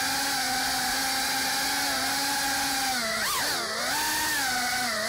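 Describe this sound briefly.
Small FPV quadcopter's brushless motors and propellers whining close to the onboard camera's microphone, the pitch rising and falling with each throttle change.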